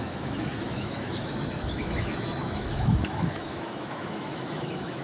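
Outdoor background noise with faint bird chirps. A dull thump comes a little over two and a half seconds in, and a few short sharp clicks follow, the last near the end.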